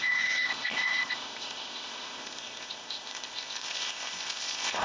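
Fisher F19 metal detector giving two short high-pitched beeps, one after the other in the first second and a half, the first with a low tone under it. A brief sharp chirp follows near the end.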